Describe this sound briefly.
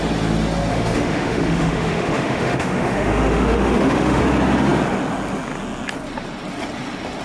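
A motor vehicle drives past, its engine rising in pitch as it pulls away.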